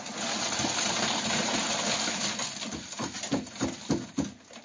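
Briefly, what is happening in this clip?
Wet concrete mix poured from a metal bucket into wooden formwork.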